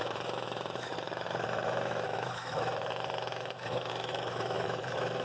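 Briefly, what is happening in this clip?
Scroll saw running with a number 7 blade, cutting a ring out of a laminated wooden bowl blank: a steady motor hum under the buzz of the reciprocating blade through the wood.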